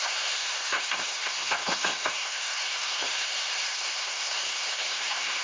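Flank steak and green beans with onions frying in two hot pans: a steady sizzle, with a few light clicks of a utensil between one and two seconds in.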